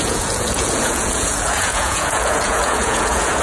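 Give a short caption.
Hose spray rinsing a car's bodywork, with water hissing and splattering on the paint.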